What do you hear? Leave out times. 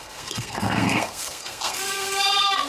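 Sheep bleating.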